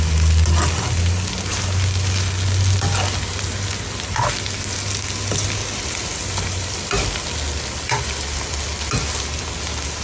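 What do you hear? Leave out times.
Bitter melon and egg sizzling in a wok as they are stir-fried with a spatula.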